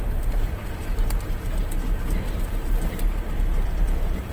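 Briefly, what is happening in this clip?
Steady low rumble of a car's engine and tyres on the road, heard from inside the vehicle while it drives along.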